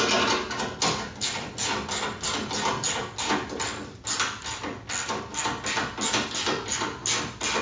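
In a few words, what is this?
ratchet wrench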